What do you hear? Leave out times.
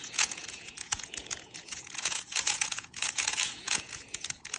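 Plastic 3x3 speed cube's layers being turned by hand.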